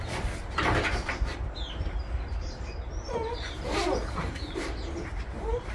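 Bernese Mountain Dog puppies whimpering: a few soft, short whines that bend up and down, after a brief rustle about a second in. Faint bird chirps sound in the background.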